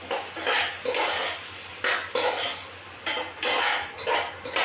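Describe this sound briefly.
A spoon scrapes and clinks irregularly against a small metal saucepan as chopped onions and whole spices are stirred while frying in mustard oil.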